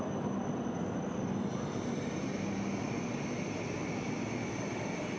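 E5 series Shinkansen train rolling slowly along the platform: a steady rushing hum with a high, even whine, and a second whine coming in about two seconds in.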